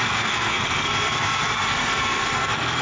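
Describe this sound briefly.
Engine of a small tracked rice-sack carrier running as it drives along loaded with sacks.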